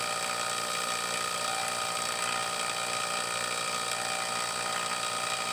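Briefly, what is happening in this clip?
HVAC vacuum pump running steadily as it evacuates an air-conditioning system, pulling the system's vacuum slowly down through about 800 microns.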